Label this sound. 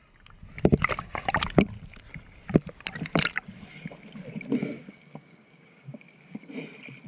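water splashing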